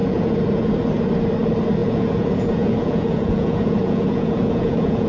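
Steady room hum with a faint held tone and no distinct events.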